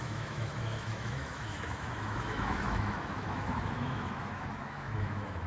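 Steady outdoor background noise: a constant hiss with an uneven low rumble under it, traffic-like.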